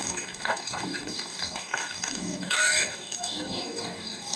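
A single sharp clink of metal kitchenware, ringing briefly, about three seconds in, over faint scattered ticks.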